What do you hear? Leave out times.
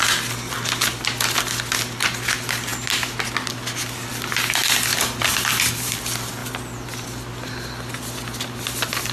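A sheet of paper being folded and creased by hand into a paper airplane.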